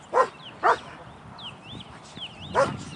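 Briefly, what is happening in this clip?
Large protection dog barking at a decoy in a padded bite suit.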